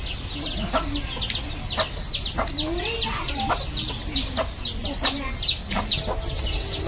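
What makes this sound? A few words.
chicken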